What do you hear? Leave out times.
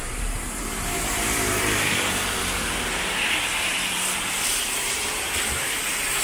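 Street traffic on a wet road in the rain.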